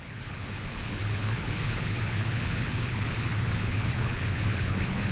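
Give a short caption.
Touchless car wash spray jets blasting water over a truck's roof and the roof-mounted camera: a loud, steady rushing hiss with a low hum underneath.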